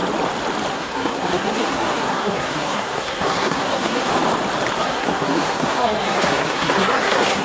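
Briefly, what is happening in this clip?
Steady rush of moving water.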